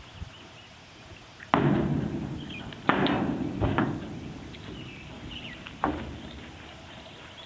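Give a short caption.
A horse's hooves striking the floor of a stock trailer.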